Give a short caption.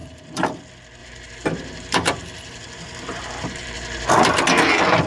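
1973 Williams Travel Time electromechanical pinball machine resetting for a game, its backbox relays and stepper units clacking.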